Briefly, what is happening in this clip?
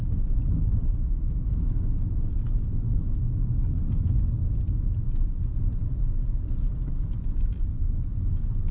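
Hyundai Creta's 1.5-litre four-cylinder petrol engine and road noise as it drives along a road, a steady low rumble.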